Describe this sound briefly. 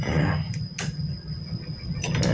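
A few light clicks and rustles of a plastic XT90 connector and its wires being handled in a small bench vise.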